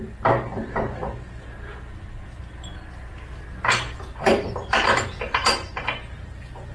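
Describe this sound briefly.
Steel drawbar knocking and scraping against the tractor's steel rear receiver hitch as it is worked into the receiver tube: sharp metal clanks, a few early on.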